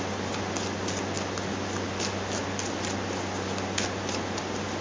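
Steady hiss and low hum of room tone, with a few faint, scattered clicks.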